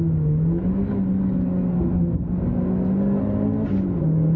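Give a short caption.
Car engine under hard acceleration on a race track, heard from inside the cabin. The engine note climbs slowly through each long pull and drops suddenly at the upshifts.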